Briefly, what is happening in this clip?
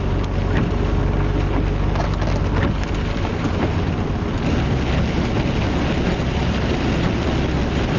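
Steady rush of rain and wet-road tyre noise heard from inside a moving truck's cab.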